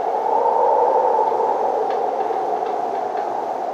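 A steady, muffled drone that swells slightly about a second in, with a few faint ticks in the middle.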